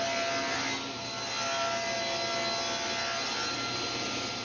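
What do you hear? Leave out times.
A Festool Domino joiner and its dust extractor running as it cuts into hardwood, with a steady whine.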